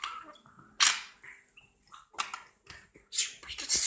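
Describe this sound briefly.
Budgerigar chattering and warbling in short wavering notes.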